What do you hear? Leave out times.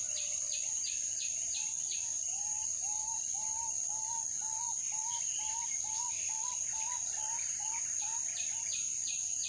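Steady high-pitched insect drone, with wild birds calling over it.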